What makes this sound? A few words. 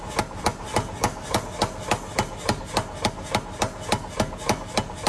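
power hammer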